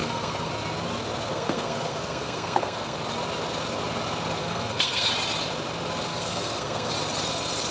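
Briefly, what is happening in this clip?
Engine-driven homemade circular saw rig running steadily, its blade ripping a mahogany or teak plank lengthwise. The cutting rasp grows harsher in a few stretches, with a couple of sharp clicks.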